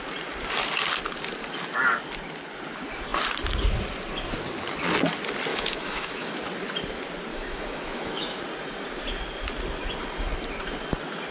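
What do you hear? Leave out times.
A steady chorus of insects, a high shrill drone on two pitches, with a few short knocks and clicks scattered through it.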